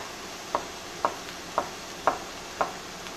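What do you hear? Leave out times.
Knife slicing hot dogs on a wooden cutting board.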